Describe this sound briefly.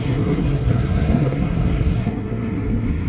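Motorcycle engine running steadily at cruising speed with wind rushing past.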